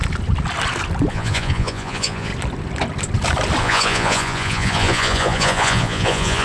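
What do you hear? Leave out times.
Wind buffeting the microphone on a small outrigger boat at sea, a steady low rumble, with scattered short swishes and knocks as a fishing handline is hauled in hand over hand.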